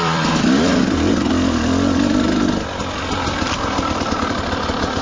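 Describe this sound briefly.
Motorcycle engine under way.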